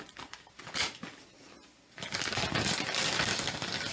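A snack wrapper crinkling as it is handled and opened: a short sharp crackle about a second in, then a longer stretch of crinkling from a little past halfway.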